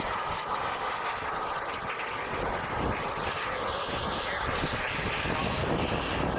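Radio-controlled model jet at full power on its take-off run and climb-out: a steady whine over a rushing hiss, growing fuller about three seconds in as it lifts away.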